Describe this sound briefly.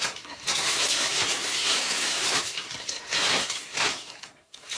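Clear plastic wrapping crinkling and a silk saree rustling as it is unwrapped and handled. The rustling comes in bursts.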